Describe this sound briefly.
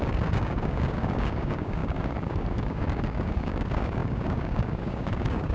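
Steady wind rushing and buffeting over the microphone at the open window of a moving regional express passenger train, mixed with the low rumble of the train running along the track.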